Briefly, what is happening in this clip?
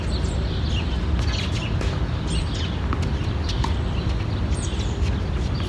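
Outdoor ambience.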